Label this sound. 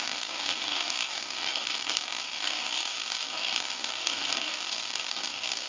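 welder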